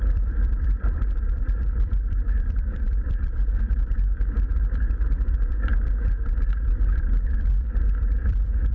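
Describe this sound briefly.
Steady, loud, low rumble from a camera mounted on a mountain bike riding up a gravel track: wind and riding vibration on the camera's microphone.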